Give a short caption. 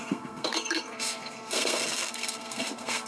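Irregular knocks, clicks and clatter of food packages, boxes and jars being handled and set down on a kitchen counter, over a steady hum.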